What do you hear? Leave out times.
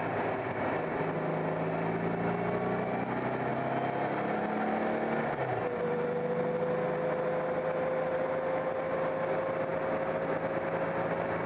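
Turbocharged Volkswagen Beetle's engine driven hard around a circuit, heard on board.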